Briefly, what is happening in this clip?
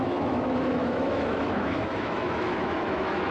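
A pack of dirt-track racing trucks running at speed, many engines blending into one loud, steady drone with pitches that rise and fall as the trucks go through the turns.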